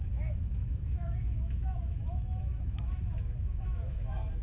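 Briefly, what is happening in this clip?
Steady low rumble of wind buffeting the microphone, with faint voices calling from the field at times and a few short, sharp clicks.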